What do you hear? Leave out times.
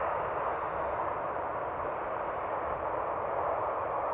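Boeing 737-800 business jet's CFM56 turbofan engines running at low taxi power as the jet lines up on the runway: a steady, even rushing noise.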